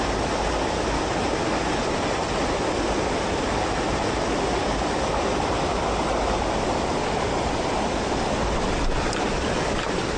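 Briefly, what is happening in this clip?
Mountain headwater stream rushing steadily, still running high after heavy rain.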